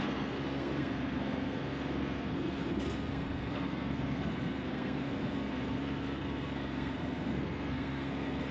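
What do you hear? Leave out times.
Compact tractor engine running as the tractor drives.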